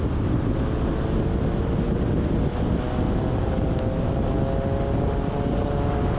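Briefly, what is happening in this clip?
Car driving at speed.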